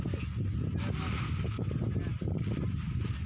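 Rustling and scraping of dried rice grain and sacks being handled as the grain is bagged, over a steady low rumble.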